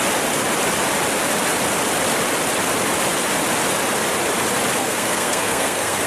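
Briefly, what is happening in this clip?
Ocoee River whitewater rapid rushing, a loud, steady wash of churning water.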